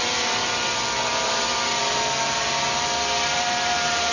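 MJX Bugs 2W quadcopter's brushless motors and propellers whining steadily as it descends in its automatic landing sequence, several steady tones over a hiss that grow a little stronger over the second half as it comes lower.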